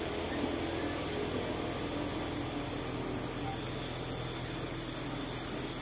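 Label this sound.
cricket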